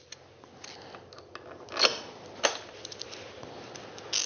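Small metal clicks and clinks of mounting bolts and washers being handled in the fingers, with a few sharper clinks, the loudest about two seconds in and another near the end.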